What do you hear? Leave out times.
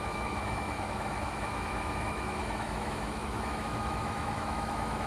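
Electric train running, heard from inside the driver's cab, with the traction motors whining and their tones climbing slowly in pitch as the train picks up speed out of the station, over a steady rumble of running noise.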